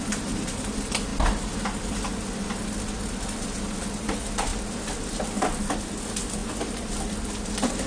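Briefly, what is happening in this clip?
Egg pancakes sizzling on a flat-top griddle, with scattered light clicks and taps of utensils on metal.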